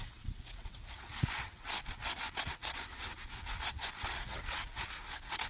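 Thin fillet knife sawing and scraping through a raw burbot's flesh along its bones in short, repeated strokes.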